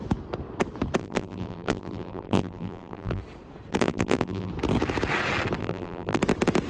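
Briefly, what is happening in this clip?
A 249-shot 1.2-inch fireworks cake firing shot after shot in rapid, unbroken succession, a dense run of launch thumps and bursting reports.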